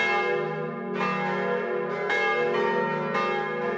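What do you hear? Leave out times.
The Dom Tower's five swinging bronze church bells (Agnes minor, Kruisklok, Benignus, Adrianus and Jezus Maria Johannes) pealing together, heard close up in the bell chamber.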